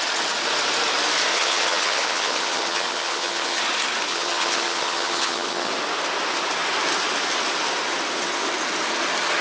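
Lionel O-gauge toy steam locomotive and cars running on three-rail metal track: a steady rolling and whirring noise from the motor and wheels, with two sharp clicks around the middle.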